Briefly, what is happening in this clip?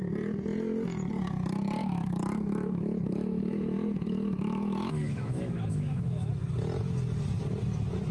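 Small motorcycle engine held at high revs with a steady drone while the bike is ridden in tight circles.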